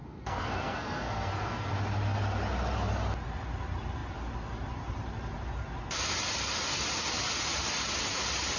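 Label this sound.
traffic noise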